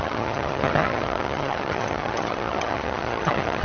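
Fireworks shells going off at a distance: a few dull thumps, one about a second in and two close together near the end, over a steady hiss.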